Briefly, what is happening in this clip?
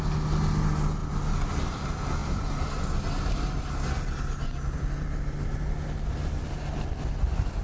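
A car engine running steadily, heard from inside the cabin, with blizzard wind rushing over the microphone.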